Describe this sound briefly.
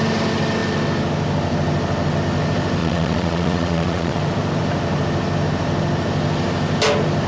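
Bandit Model 90XP wood chipper's 74 hp Kohler diesel engine running.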